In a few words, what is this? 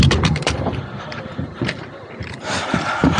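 roof deck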